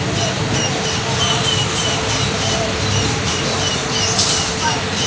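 Weaver birds chirping: short, high notes repeated several times a second, with a faint steady hum beneath.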